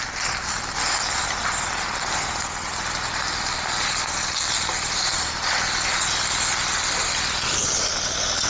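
Steak sizzling over a campfire: a steady hiss with scattered pops and crackles.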